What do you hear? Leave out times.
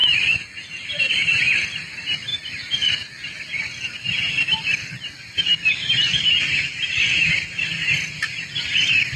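Dense evening chorus of many small animals calling at once: rapid, overlapping short high chirps.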